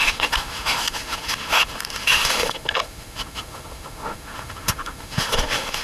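Scraping, rubbing and clicking handling noise from an action camera held close to the body, its case knocking and brushing against clothing and skin in irregular bursts.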